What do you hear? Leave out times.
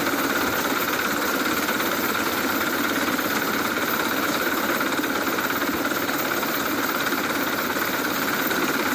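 US Coast Guard MH-60 Jayhawk helicopter hovering close overhead: loud, steady rotor chop mixed with turbine engine noise.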